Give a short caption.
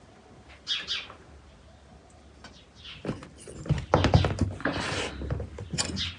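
Kitchen knife cutting tomato and green peppers on a wooden chopping board.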